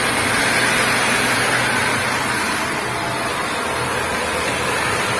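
Nissan Grand Livina's freshly overhauled four-cylinder petrol engine idling steadily, running smooth with no knocking.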